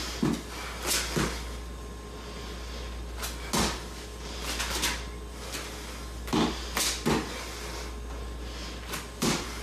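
Bare hands and feet thudding on a rubber floor mat during burpees with a jump: short sharp thumps, some in quick groups of two or three, every few seconds.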